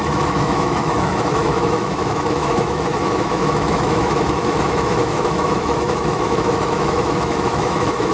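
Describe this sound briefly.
Homemade waste-oil burner running: the roar of the oil-and-air flame together with the drone of the 400-watt jumping castle blower that feeds it air.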